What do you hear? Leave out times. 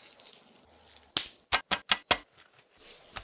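Close-up food-preparation handling sounds in a string of short cuts: raw chicken legs handled on a tray, an egg cracked into a glass dish, and chicken worked in wet egg batter. These come as many sharp clicks, taps, rubs and scrapes, separated by brief quiet gaps.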